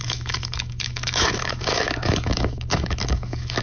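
Baseball card pack wrapper being torn open by hand: a run of crinkling and ripping, loudest about one and a half to two seconds in.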